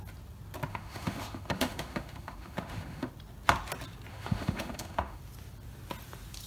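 Light clicks and taps of a small black plastic box and its wires being handled and set down on a tabletop, with a few sharper knocks about three and a half to four and a half seconds in.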